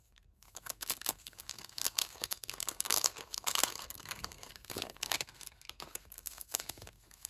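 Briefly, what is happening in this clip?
Thin clear plastic packaging bag crinkling and crackling as it is opened and handled.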